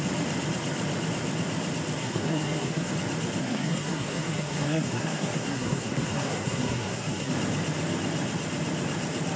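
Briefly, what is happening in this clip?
Industrial sewing machine running continuously at speed, stitching fabric tape into piping cord (dori): a steady, even mechanical whirr with a fast stitching chatter.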